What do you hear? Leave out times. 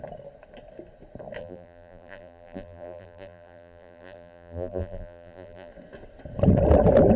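Muffled underwater sound from a submerged camera: a steady hum with scattered clicks.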